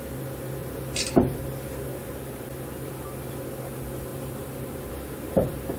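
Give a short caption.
Interior of a Tobu 200-series Ryomo train rolling slowly.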